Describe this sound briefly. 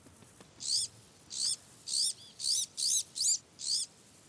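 Iberian azure-winged magpie nestlings begging at the nest.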